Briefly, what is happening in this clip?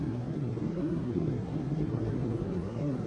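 Shop heater running with a steady, even rushing noise.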